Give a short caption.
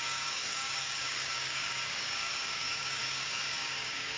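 Flux-cored arc welding (FCAW) arc running steadily through a horizontal (2G) capping pass on steel plate, a continuous hiss under a low steady hum.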